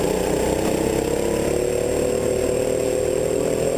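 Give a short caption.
Go-kart engine running at full effort, its pitch climbing and dipping over and over as the throttle is opened and eased through the corners. A few brief knocks cut across it.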